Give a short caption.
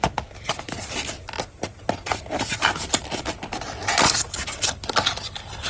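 Cardboard toy box being handled and opened, with scattered scraping, rustling and clicks.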